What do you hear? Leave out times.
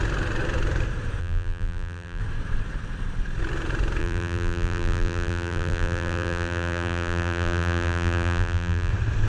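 Go-kart engine running at speed, heard from onboard over rumbling wind buffeting on the microphone.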